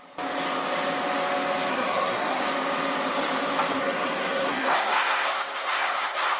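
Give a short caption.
Compressed-air blow gun blasting metal chips out of a milling-machine vise.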